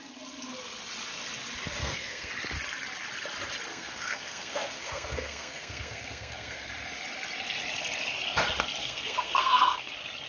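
Bathroom sink tap running steadily, water splashing into the basin, with a few knocks mixed in.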